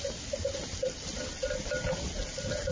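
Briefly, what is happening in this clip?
Flowing water running and gurgling steadily, with a few faint clicks.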